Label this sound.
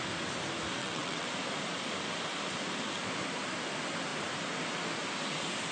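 running water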